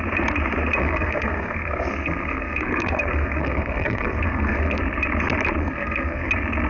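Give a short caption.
Mountain bike running over a rough dirt singletrack, heard through a camera mounted on its handlebar: a steady rattling rumble with many short, sharp clicks and knocks as the bike jolts over the ground.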